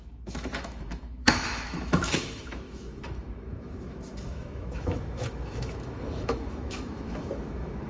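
Back door being unlatched and pulled open: a sharp knock about a second in, the loudest sound, then a rattle of knocks just after, and a few lighter taps later. Under them runs a steady low outdoor rumble.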